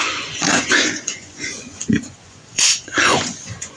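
Hard plastic parts of a Power Rangers Megazord toy clicking and snapping as they are twisted into place during transformation. A handful of sharp clicks, the loudest nearly three seconds in.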